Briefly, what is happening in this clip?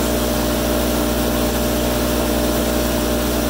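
Aquarium pump running: a steady mechanical hum with a hiss beneath it.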